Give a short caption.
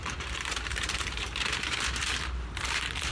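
Brown masking paper and blue painter's tape being peeled off a spray-painted surfboard by hand, crinkling and tearing in irregular crackles.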